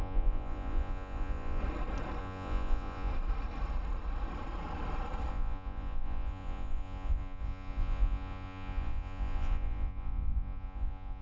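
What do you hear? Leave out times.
Boeing 787-9's Rolls-Royce Trent 1000 turbofans running on the ground: a steady whine of several tones over a low rumble.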